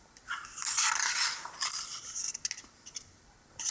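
A paper page of a hardcover picture book being turned: a rustling sweep about a second in, trailing off into smaller rustles, then a soft click near the end.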